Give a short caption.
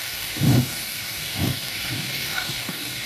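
Narrow-gauge steam locomotive 764.431 running, with a steady hiss of escaping steam and occasional knocks.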